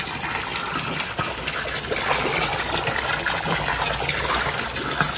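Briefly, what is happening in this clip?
Hot spring water pouring from a bamboo spout into a rock-lined outdoor bath, a steady splashing gush into the pool.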